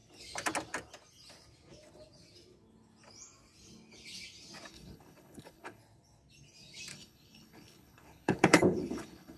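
Metal hand-tool clicks and clatter at a car battery's negative terminal as the cable is undone with a wrench. There is a quick run of clicks about half a second in and a louder clatter near the end.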